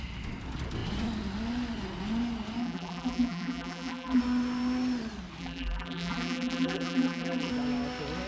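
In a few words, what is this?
motor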